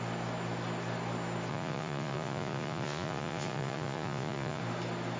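Steady low electrical hum with a fan-like hiss, from a motor or fan running in the room. Two faint light clicks about two and a half seconds in.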